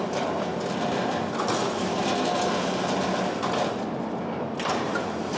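Marunaka GT-Slider super surfacer running as it planes a board, thin shavings spilling from under the cutter head: a steady machine hum with a few short knocks.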